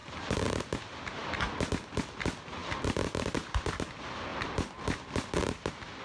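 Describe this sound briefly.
Fireworks going off.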